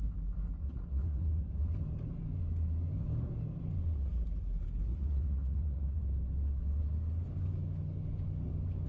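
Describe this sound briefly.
A modified 1999–2007 GM pickup's engine idles steadily.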